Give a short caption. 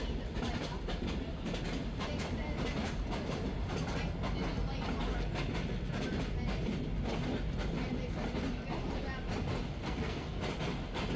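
Railroad cars rolling along, heard from the car roof: a steady low rumble with a rapid clicking and clattering of steel wheels on the rails.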